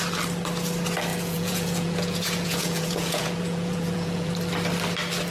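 Paper rustling with scattered light taps and clicks as the thick pages, envelope and note card of a handmade junk journal are handled and turned. A steady low hum runs underneath.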